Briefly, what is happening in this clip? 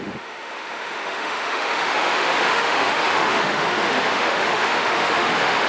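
Shallow river rapids rushing and churning over boulders, a loud, steady noise of white water.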